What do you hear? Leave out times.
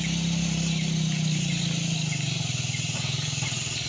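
A motorcycle engine running steadily with a low hum that rises and falls a little in pitch.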